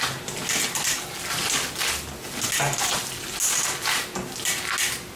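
Hands kneading and squishing a mash of potato, shredded chicken and cheese in a stainless steel bowl: irregular soft squelches and light knocks against the bowl, about two a second.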